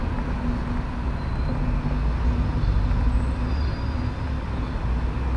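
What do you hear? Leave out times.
Steady low rumble of city road traffic, with a few faint short high chirps now and then.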